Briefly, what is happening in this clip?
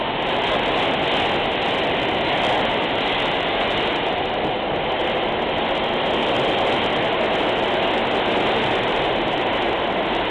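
An R160 New York City subway train with Siemens propulsion pulling into a station along the platform: loud, steady running noise of its wheels on the rails.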